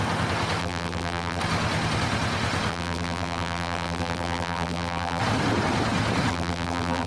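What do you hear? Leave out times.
2006 Kawasaki Vulcan 500's parallel-twin engine idling steadily through its stock exhaust.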